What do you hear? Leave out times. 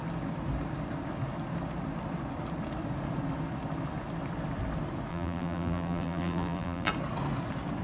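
Chicken pot pie filling simmering in an enamelled cast-iron pot, a steady bubbling hiss.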